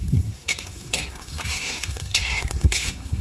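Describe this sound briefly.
Food frying in hot fat in a large wok over a wood fire, stirred and scraped with a metal ladle.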